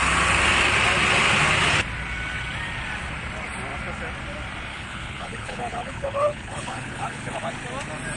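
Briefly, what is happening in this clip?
Roadside traffic: vehicle engines and tyre noise, with faint voices.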